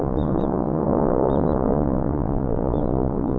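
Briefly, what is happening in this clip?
Boeing 747-400's four General Electric CF6-80C2 turbofans at climb power just after takeoff: a broad jet rumble that grows steadily louder.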